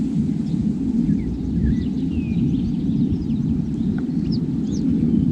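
Birds calling, a scattered series of short chirps and quick gliding notes, over a steady low rumble.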